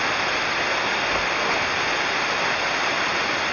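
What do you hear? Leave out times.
Waterfall's steady rush of falling water, an even wash of noise.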